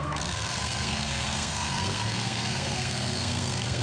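Demolition derby cars' engines running together, a loud steady drone whose pitch wavers a little.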